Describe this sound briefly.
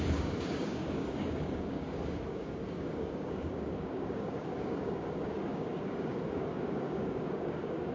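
A New York City subway car running, heard from inside: a loud, steady rumble of wheels and car body.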